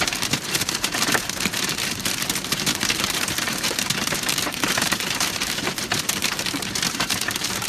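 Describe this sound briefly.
Hail pelting the roof and windshield of a Kia Sportage, heard from inside the cabin.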